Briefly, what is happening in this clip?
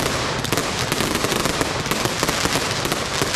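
Fireworks finale barrage: many shots launching and bursting overhead in quick succession, a dense unbroken run of bangs with no pause.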